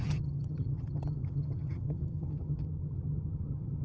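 Car driving on an unpaved dirt road, heard from inside the cabin: a steady low rumble of tyres and road noise, with scattered small clicks of grit and stones under the tyres.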